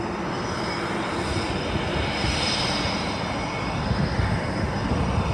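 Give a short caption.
A CF-18 Hornet's twin General Electric F404 turbofans running on the ground before taxi.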